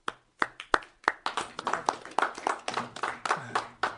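A small group applauding: a few separate claps in the first second, then quicker, overlapping clapping from several people.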